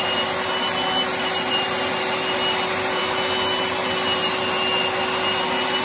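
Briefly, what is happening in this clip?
Electric drywall sander running steadily as it sands dried plaster patches dry. A constant motor whine rides over the sanding noise.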